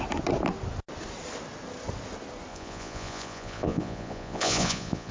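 A few short, sharp knocks and rustles as a shotgun is handled and raised in a hedgerow hide, the loudest near the end.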